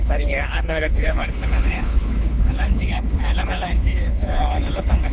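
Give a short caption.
A man talking almost without pause over the steady low drone of the vehicle, heard from inside the cabin.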